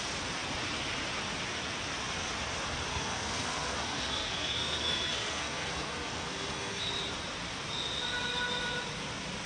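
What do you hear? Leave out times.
Heavy rain falling on a busy road, with traffic driving through the wet: a steady hiss of rain and tyres on water.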